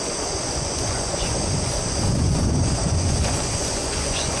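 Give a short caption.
Steady high-pitched insect chirring over a pasture.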